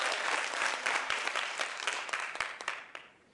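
Audience applauding, many hands clapping together, the applause dying away about two and a half seconds in.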